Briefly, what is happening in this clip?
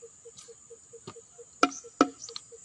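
Plastic bottle of gear oil being squeezed and shifted in the hand as it empties into an excavator's final drive.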